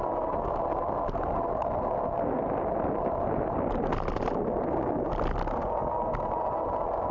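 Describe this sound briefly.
Riding noise from a moving bicycle.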